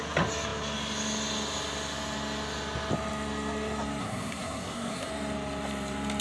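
Caterpillar 320D excavator's six-cylinder diesel engine running steadily under digging load, with a few sharp knocks from the bucket working in the soil; the loudest come just after the start, with another about a second before the end.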